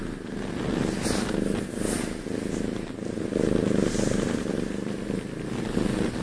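Domestic cat purring contentedly while being scratched under the chin and rubbing against a sleeve: a faint, low purr that swells and fades about once a second.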